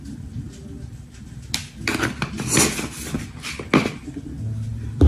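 Spice jars handled over a tray of raw lamb chops: a few sharp clicks and knocks, a short shaking rattle of seasoning about two and a half seconds in, and a heavier knock near the end as a jar is set down on the countertop.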